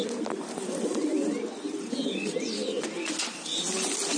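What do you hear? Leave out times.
Several white domestic pigeons cooing over and over, steadily throughout, with a few short bursts of wing flapping.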